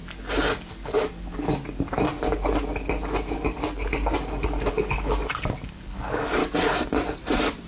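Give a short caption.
Close-miked mukbang eating of hot dogs: bites into soft buns and sausages and fast chewing, with a dense run of sharp, irregular mouth clicks and crackles.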